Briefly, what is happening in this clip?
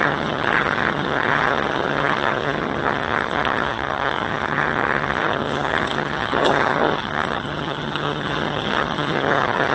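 Wind rushing over the microphone as a mountain bike rolls along a gravel forest track, with steady tyre crunch on the gravel and a few sharp clicks and rattles from the bike.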